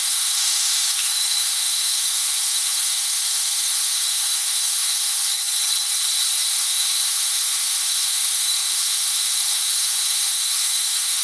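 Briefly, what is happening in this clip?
A workshop vacuum cleaner runs steadily as its floor nozzle is drawn over a concrete floor, a even hiss with a thin high whine on top.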